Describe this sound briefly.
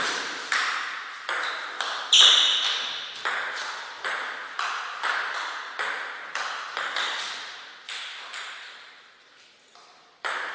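Table tennis rallies: a celluloid ball clicking sharply off rubber-faced bats and the table in quick back-and-forth runs, several points with short pauses between them.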